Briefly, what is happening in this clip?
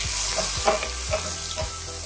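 Chopped green chilies hitting hot ghee and cumin seeds in a steel pan.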